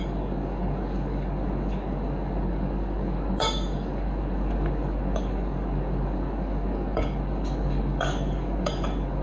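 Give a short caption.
Metal spoon and fork clinking against a bowl while eating: five separate sharp clinks.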